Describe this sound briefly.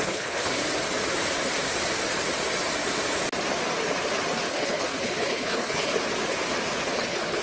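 Small rocky stream rushing and splashing as it cascades between boulders, a steady, even sound of running water.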